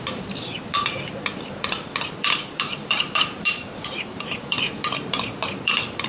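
Metal spoon scraping melted margarine out of a small ceramic bowl, clinking against its rim and sides: an irregular run of light, ringing clinks, a few a second.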